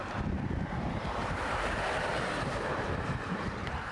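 Wind buffeting the microphone: a loud, gusty rumble with a rushing noise that swells toward the middle and fades.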